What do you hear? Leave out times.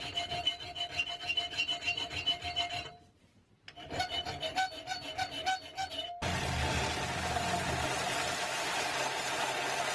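A hand file rasping in quick strokes across the edge of a steel cleaver blade clamped in a vise, with a brief pause.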